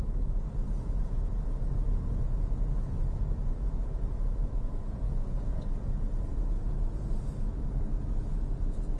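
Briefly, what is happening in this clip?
Car driving, with a steady low rumble of road and engine noise.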